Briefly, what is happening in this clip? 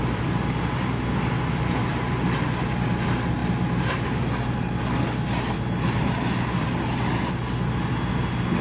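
Fire-truck engines and pumps running steadily at a fire scene: a constant low mechanical drone with a faint steady whine above it.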